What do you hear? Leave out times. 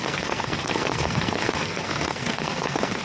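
Steady rain.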